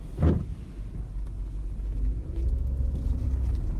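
Low rumble of a pair of CSX GE Evolution-series (GEVO) diesel locomotives moving along the track, growing louder from about halfway in. A brief knock about half a second in is the loudest moment.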